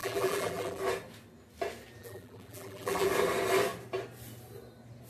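Metal scraping against the rim of a sheet-metal charcoal-stove body, in two strokes about a second long each with a short knock between them; the metal rings as it is scraped.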